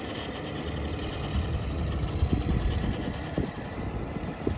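John Deere 135C excavator's Isuzu diesel engine running under hydraulic load as the boom and bucket dig. The engine works harder from about one and a half seconds in, and there are a few knocks from the bucket.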